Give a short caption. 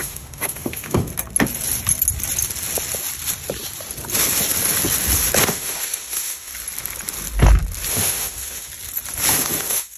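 Footsteps and handling knocks while a plastic shopping bag rustles.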